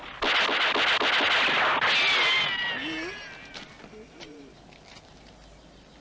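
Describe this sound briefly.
Film soundtrack of a firefight.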